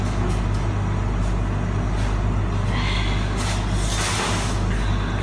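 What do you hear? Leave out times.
Steady low hum of a running kitchen appliance.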